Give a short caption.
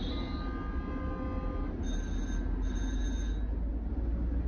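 Tatra KT4D articulated tram running, heard on board as a steady low rumble of motors and wheels on rail.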